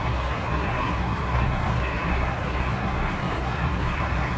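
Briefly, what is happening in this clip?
Pressure-washing rig running steadily, with the steady hiss of water spraying from a hand-held spray gun onto vinyl siding over a low engine hum.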